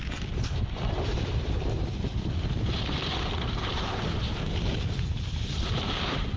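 Wind buffeting a GoPro's microphone during a snowboard run, with the hiss of the board sliding over snow swelling twice, about two and a half and about five and a half seconds in.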